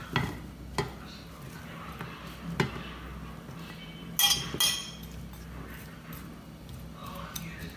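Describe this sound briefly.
Knife scraping chopped bell pepper pieces off a plate into a nonstick frying pan: a few light knocks.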